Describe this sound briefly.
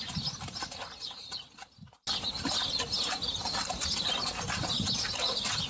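Soft, irregular footfalls of a racehorse being led at a walk.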